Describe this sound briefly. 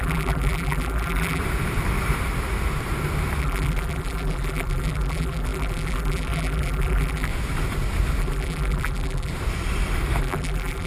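Wind rush from the airflow past a paraglider in flight, heard on the camera's microphone as a steady low rumble.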